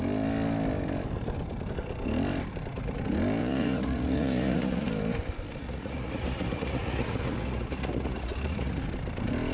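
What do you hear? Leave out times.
Two-stroke Husqvarna TX 300 dirt bike engine working hard under the rider. The revs rise and fall again and again as the throttle is opened and closed.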